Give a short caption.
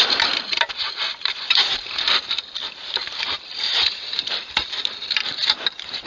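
A bear nosing and rubbing against a trail camera, its fur scraping over the housing with many sharp clicks and knocks.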